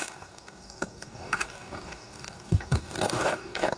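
Plastic containers being handled: a foam cannon set down on concrete and a plastic shampoo can picked up. It gives a few separate knocks and clunks, the heaviest being two low thumps in quick succession just under three seconds in.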